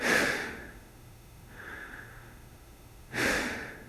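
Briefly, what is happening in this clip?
A man breathing deeply and slowly in a steady rhythm.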